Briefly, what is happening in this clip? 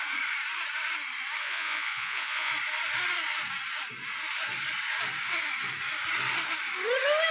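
Small plastic toy truck pushed by hand across a wooden floor, its plastic wheels rolling and rattling unevenly, over a steady hiss.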